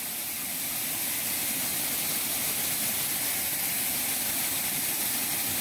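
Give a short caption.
Waterfall and stream rushing over boulders, a steady full rush of water.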